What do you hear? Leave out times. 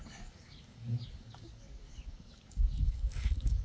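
Water poured from a kettle over a child's hands, splashing and dripping onto bare dirt.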